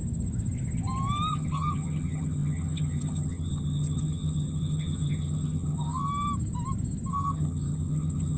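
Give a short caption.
A baby monkey crying.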